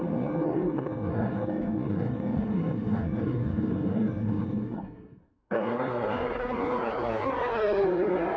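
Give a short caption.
Road-racing motorcycle engines revving and passing at speed, their pitch rising and falling repeatedly through gear changes.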